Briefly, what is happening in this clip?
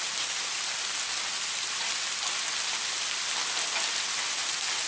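Steady rain, an even hiss of falling rain with scattered drop patter.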